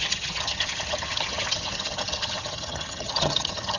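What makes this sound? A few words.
pouring water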